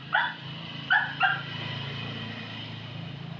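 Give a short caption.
A dog barking in short runs.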